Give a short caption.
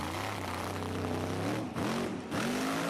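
Mega truck engine revving hard, the pitch climbing and dropping again and again as the throttle is worked, with the rush of big tyres churning up dirt.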